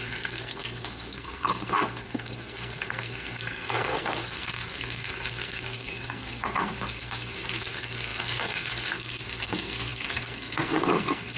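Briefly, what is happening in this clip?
Sesame-crusted tuna strips searing in hot oil in a nonstick frying pan, sizzling steadily and growing louder as more pieces go in. A few sharp clicks of metal tongs against the pan break through the sizzle.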